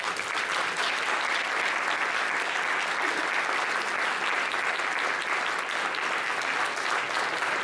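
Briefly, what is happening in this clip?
A grand piano's last note fades out.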